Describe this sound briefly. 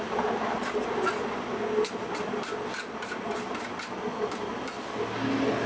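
A dough scraper and hand working dough against the inside of a stainless-steel mixer bowl, with scattered scrapes and light knocks, over a steady machine hum.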